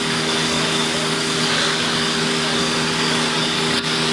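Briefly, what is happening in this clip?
CNC wood router machining a wooden panel: a steady, loud mix of spindle whine and cutting noise over a constant machine hum.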